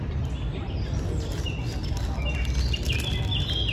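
Small birds chirping, with a busy run of short, repeated high chirps in the second half, over a steady low rumble.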